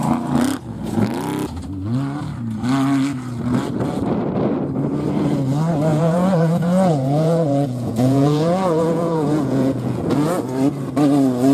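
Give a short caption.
Off-road race trucks and a race buggy going by one after another at speed on a dirt desert course. Their engines rev up and down over and over as they accelerate and lift over the rough ground.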